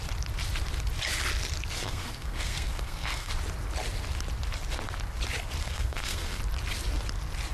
path of seasons, Piramida, Maribor, Slovenia - summer morning
mown meadow, quiet crickets, walk